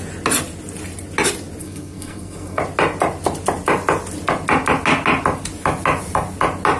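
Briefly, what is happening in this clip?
Kitchen knife chopping soft roasted aubergine flesh on a wooden cutting board.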